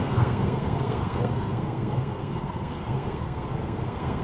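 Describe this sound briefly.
Motorcycle riding at road speed: steady engine drone and wind rush on the microphone, easing slightly as the bike slows.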